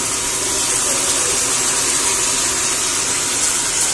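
Steady hiss of meat sizzling in an aluminium pressure cooker on the stove; near the end water starts to pour into the pot from a plastic jug.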